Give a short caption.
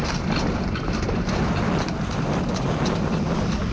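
Wind rushing over the microphone and water rushing along the hull of a sailboat under sail, a loud steady roar.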